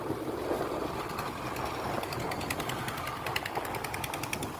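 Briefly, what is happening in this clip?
Motorcycle engine running at a steady cruise, mixed with wind and road noise from the concrete road.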